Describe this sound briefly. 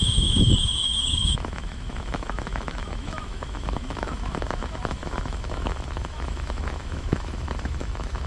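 Steady rain, with many close drop hits on an umbrella overhead.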